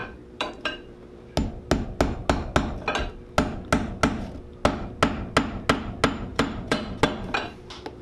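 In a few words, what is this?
hammer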